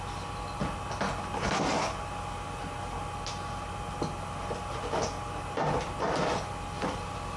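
A blade cutting through the tape seals of a cardboard box: several short scratchy strokes spaced a few seconds apart.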